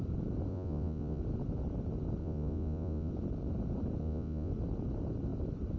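Wind buffeting the microphone of a camera mounted on a sailing catamaran: a steady, loud, low rumble.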